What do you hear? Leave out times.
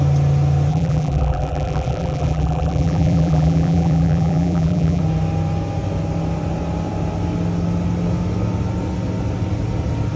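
Suzuki 175 hp outboard motor on an aluminium catamaran boat.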